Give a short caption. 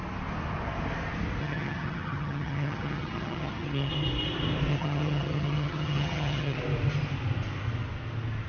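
City street traffic: motor vehicles passing with a steady low engine rumble.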